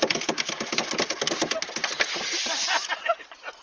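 Yorkshire terrier puppy's claws scrabbling on a plastic slide: a dense run of rapid scratchy clicks that thins out and fades after about three seconds.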